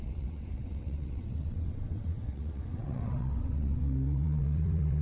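Car engine and tyre/road noise heard from inside the cabin while driving. The engine note rises gradually over the last couple of seconds as the car picks up speed.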